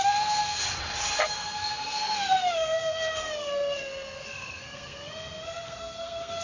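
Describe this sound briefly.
Electric ducted-fan whine from a Freewing Su-35S model jet flying aerobatics overhead.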